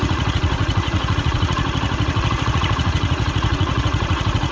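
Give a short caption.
A vehicle engine idling steadily, with no change in pace.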